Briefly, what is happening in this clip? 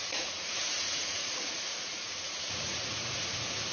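Boiled banana flower, potato and chickpeas frying in a kadai with a steady sizzle while a metal spatula stirs them.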